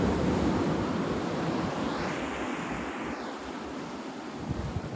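Sea surf washing and breaking on the rocks below: a steady rushing that swells for a moment about two seconds in, then eases.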